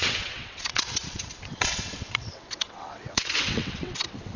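Air-rifle shots: three loud, sharp cracks about a second and a half apart, each with a short hissing tail. Fainter sharp clicks come between them.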